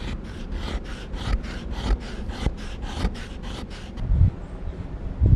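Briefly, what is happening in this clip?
Wooden fire plow.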